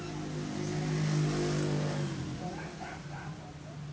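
A motor vehicle's engine passing close by, a steady-pitched drone that swells to a peak about one and a half seconds in and fades away within the next second.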